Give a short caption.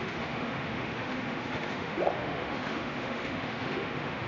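Steady rush of pool water, with a few small splashes and bubbling as a swimmer exhales with her face in the water and lifts her head for breaths.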